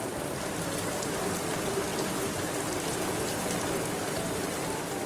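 Steady rain falling: an even hiss sprinkled with many small ticks of drops landing.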